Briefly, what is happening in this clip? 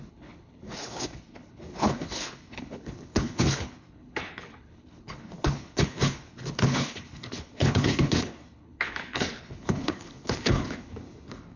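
Cardboard shipping boxes being opened by hand: tape torn and peeled off, with cardboard scraping, rustling and knocking against the desk in irregular bursts.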